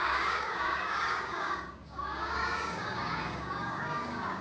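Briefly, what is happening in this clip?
A class of young schoolchildren reading aloud together in chorus, chanting a Thai spelling-out reading drill in phrases.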